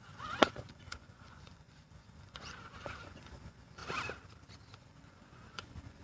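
Vaterra Twin Hammers radio-controlled rock crawler clambering over river rocks: a few sharp knocks and scrapes of its tires and chassis on stone, the loudest about half a second in and another cluster about four seconds in, with short rising and falling whines from its drivetrain.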